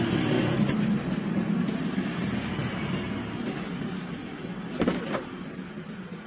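A motor vehicle's engine running, steady and fading gradually, with one sharp knock about five seconds in.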